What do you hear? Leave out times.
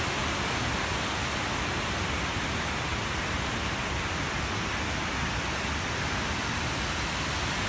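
River water spilling over a concrete weir and rushing through rocky rapids below: a steady, even rush of water.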